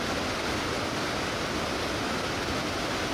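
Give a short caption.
Fast mountain river rushing.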